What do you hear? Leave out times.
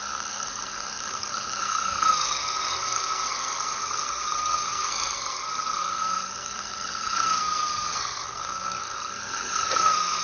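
Motor-driven fine wire wheel spinning steadily while a steel rifle barrel is worked against it, a high whine that wavers and dips in pitch again and again over a scratchy hiss. This is carding: wheeling off the loosened, converted rust between rust-bluing passes.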